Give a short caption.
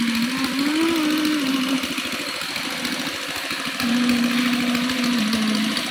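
A small engine running steadily with a fast knocking beat, its drone wavering up and down in pitch.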